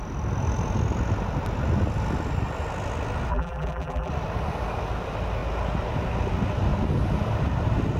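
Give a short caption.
John Deere 6310SE tractor's four-cylinder diesel engine running as the tractor drives closer, its steady hum slowly growing louder.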